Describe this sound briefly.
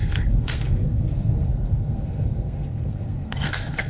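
Small scratchy sounds of a watercolor paintbrush being worked on the palette and paper.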